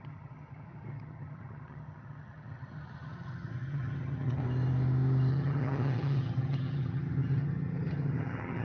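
A road vehicle's engine running close by as a loud, steady low hum from about three seconds in, dipping briefly twice. Before it, the fainter rumble of freight cars passing over the crossing.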